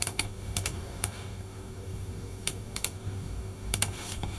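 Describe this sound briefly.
Computer keyboard typing: faint key clicks in short, irregular clusters, over a faint steady hum.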